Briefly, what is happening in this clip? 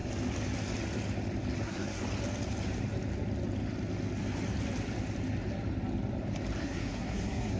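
Steady low drone of a passing river express passenger boat's engines, over a wash of wind on the microphone and moving water.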